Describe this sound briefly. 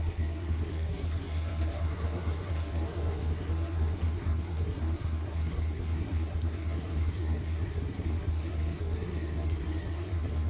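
Fast passenger ferry's engines running with a steady low rumble as the boat moves off under way.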